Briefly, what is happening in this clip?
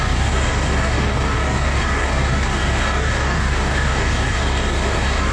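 Helicopter in flight, heard inside the cabin: a loud, steady deep drone under a wash of noise, with thin high whine tones that come and go.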